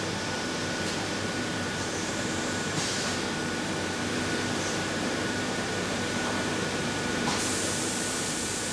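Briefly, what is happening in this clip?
Compressed air hissing at a pneumatic exhaust-valve grinder: a steady hiss with a faint high whine.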